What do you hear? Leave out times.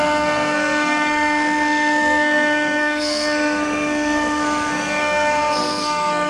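CNC wood router's spindle running with a steady high whine as it cuts a wood panel, the pitch holding almost constant. Short hisses come through several times.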